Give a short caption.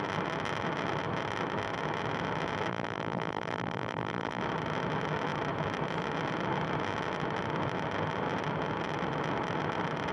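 KC-135 Stratotanker in cruise flight, heard from inside the boom operator's pod: a steady rush of airflow and jet engine noise with a faint constant hum underneath.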